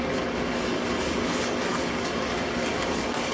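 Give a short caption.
A steady machine hum.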